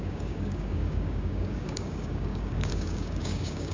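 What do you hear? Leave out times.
Clear plastic shrink-wrap crinkling as it is peeled off a small cardboard product box, with scattered sharp crackles, over a steady low background rumble.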